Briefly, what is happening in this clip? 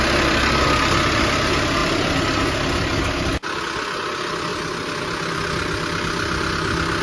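Mahindra Arjun 605 DI MS 4x4 tractor's four-cylinder diesel engine running steadily.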